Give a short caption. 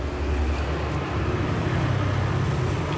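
Road traffic.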